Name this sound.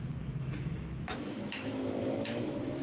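hammer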